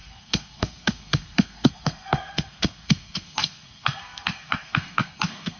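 Wooden pestle pounding in a clay mortar, a steady run of knocks at about three strokes a second.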